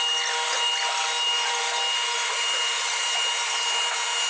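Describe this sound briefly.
CNC vertical milling machine cutting a workpiece turned on a fourth-axis rotary table: a steady high whine from the spindle and cutter over a rough, scratchy cutting noise.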